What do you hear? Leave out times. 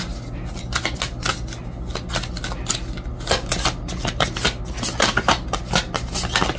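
A deck of tarot cards being shuffled by hand: a run of soft, irregular card snaps and slides, over a faint steady low hum.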